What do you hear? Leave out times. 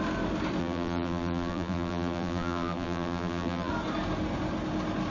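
Cotton candy machine running, its spinning head giving a steady motor hum, with voices chattering in the background.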